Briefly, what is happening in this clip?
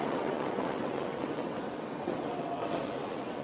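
Steady mechanical noise of a Moscow Metro station, with a few faint clicks, slowly growing quieter.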